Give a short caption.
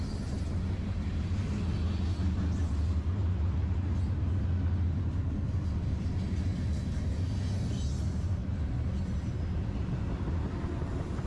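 Freight cars rolling past close by: a steady rumble of steel wheels on rail, with a higher hiss that swells and fades a few times.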